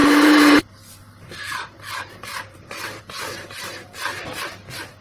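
Electric hand mixer beating egg-yolk cake batter, cutting off suddenly less than a second in. Then a plastic bowl scraper scrapes the batter around the mixing bowl in short repeated strokes, about two a second.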